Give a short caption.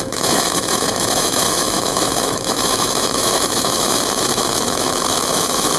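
Flux-core welding arc crackling steadily as a bead is run on mild steel exhaust pipe with a Harbor Freight Easy-Flux 125 welder.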